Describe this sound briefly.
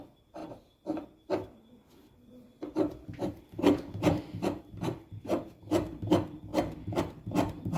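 Threaded metal lid of a cylindrical canister being unscrewed in short twists.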